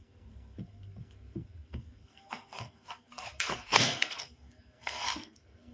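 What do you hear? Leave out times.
A knife cutting through a firm, chilled biscuit cake of layered Marie biscuits and nuts, giving irregular crisp crunches and clicks as it goes through the biscuit layers and meets the plate.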